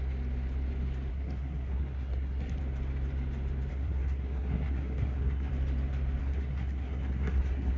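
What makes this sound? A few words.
engine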